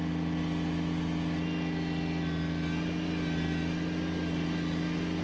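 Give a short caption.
Kubota BX23S subcompact tractor's three-cylinder diesel running hard under heavy load as it strains against a tow rope on a fallen tree, with a higher whine over the engine note.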